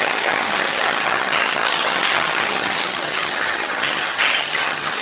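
Audience applauding: many hands clapping at once in a dense, steady wash.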